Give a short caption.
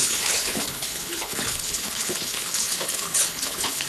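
Egg paneer cubes frying in hot oil in a steel kadai, sizzling and crackling steadily.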